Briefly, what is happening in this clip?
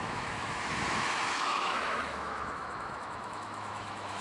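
Distant roar of an Airbus A320-family airliner's jet engines at takeoff thrust during its takeoff roll.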